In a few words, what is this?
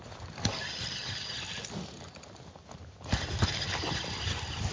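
fishing reel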